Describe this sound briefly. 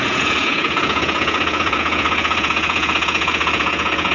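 Swaraj 855 FE tractor's three-cylinder diesel engine running.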